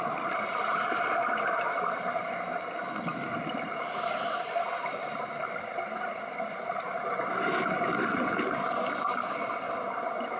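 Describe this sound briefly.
Scuba divers breathing through their regulators underwater.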